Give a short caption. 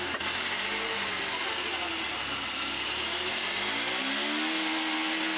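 Motorcycle engine being revved.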